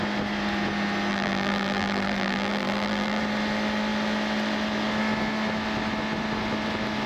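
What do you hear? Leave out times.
BMW K1200S's inline-four engine running hard under way, heard from on board with a rush of wind noise.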